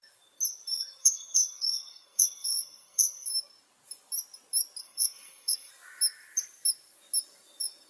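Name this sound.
animal calls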